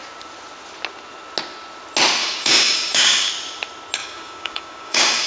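Hammer blows driving steel wheel studs out of a Honda ATV wheel hub: a couple of light taps, then three heavy metallic strikes about half a second apart, each ringing briefly. Another heavy strike comes near the end, followed by a few quicker, lighter hits.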